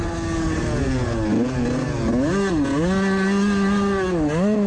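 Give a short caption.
Two-stroke dirt bike engine under hard throttle in soft sand, its note rising and falling again and again as the rider works the throttle and gears.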